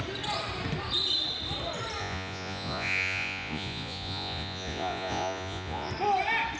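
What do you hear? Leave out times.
Basketball bouncing on a hardwood gym floor with scattered knocks of play, brief high sneaker squeaks a few times, and voices chattering, all echoing in a large gym hall.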